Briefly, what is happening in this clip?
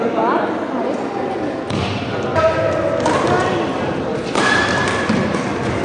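Voices calling out and talking in a large indoor sports hall, with a few sharp knocks during badminton play.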